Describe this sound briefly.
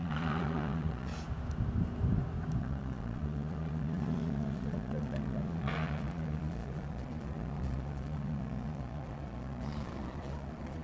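A steady engine hum that swells and fades at intervals.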